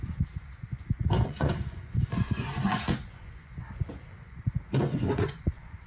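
Low handling thumps with a few knocks and a scrape as a solid-surface sink cover is lifted off a kitchen sink and set down on the countertop.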